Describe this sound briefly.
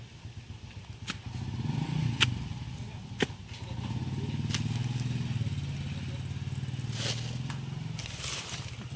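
A low engine hum runs steadily throughout, with sharp knocks and clicks at irregular intervals from a long blade stabbing into soil to dig a hole.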